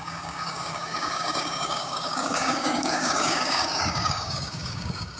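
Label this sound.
model airplane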